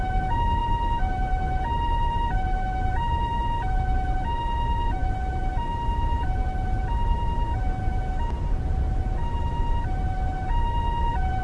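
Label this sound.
ambulance siren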